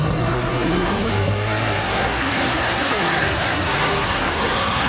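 Kawasaki Versys 650 parallel-twin engine running through a Delkevic round carbon exhaust, revs climbing steadily so the exhaust note rises in pitch.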